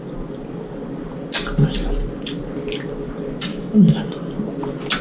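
A handful of sharp clicks of a metal spoon against a glass bowl between quiet mouthfuls, with a short hummed "mm" about four seconds in.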